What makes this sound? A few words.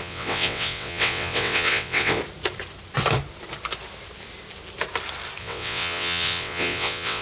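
metal parts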